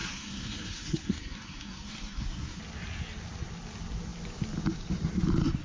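Beaten eggs sizzling steadily as they are poured into a hot nonstick frying pan greased from bacon. There are a couple of light clicks in the middle, and a low bump near the end.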